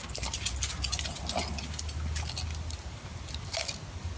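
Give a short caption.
Sulcata tortoise biting and chewing baby carrots: irregular crisp crunches, with a handful of sharper snapping bites spread through.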